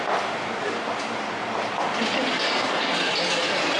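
Indistinct chatter of a small group in a room, with a few light clicks and handling noises.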